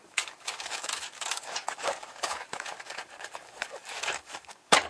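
Fabric pouch rustling and scraping as the folded titanium hobo stove is slid into it and the flap is pressed shut, with one sharp knock about four and a half seconds in.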